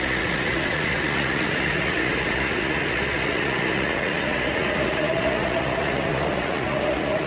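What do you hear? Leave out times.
Sydney Trains double-deck electric passenger train pulling out of an underground station, its traction motors whining and rising slowly in pitch as it gathers speed over the rumble of the cars.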